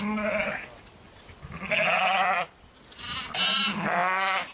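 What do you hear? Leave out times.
Sheep and lambs bleating: about half a dozen quavering calls one after another, some higher-pitched than others.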